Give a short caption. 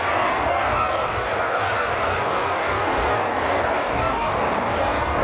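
Jet airliner arriving.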